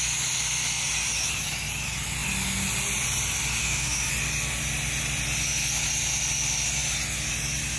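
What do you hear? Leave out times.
Soft-wash spray gun and wand hissing steadily as it sprays a mist of sodium hypochlorite cleaning solution onto house siding.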